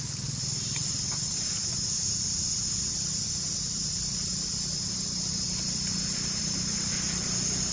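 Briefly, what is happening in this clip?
A steady, high-pitched drone from an outdoor insect chorus.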